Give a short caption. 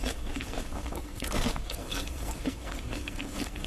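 Bites and chewing crunches of a frozen block of matcha shaved ice, a dense, continuous run of sharp crackly crunches.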